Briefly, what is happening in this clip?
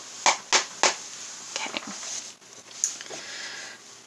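A deck of tarot cards being shuffled by hand.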